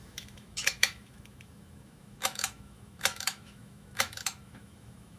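Pull-chain switches on a Hampton Bay Glendale ceiling fan clicking in four quick pulls, each a sharp double click, as the light is switched off and the fan is stepped up to high speed. A faint steady hum runs underneath.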